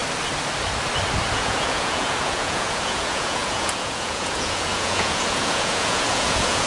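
Steady outdoor background hiss, even and unchanging, with a faint click about three and a half seconds in and a soft thump near the end.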